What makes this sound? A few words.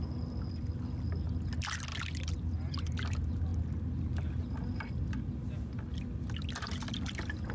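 bucket water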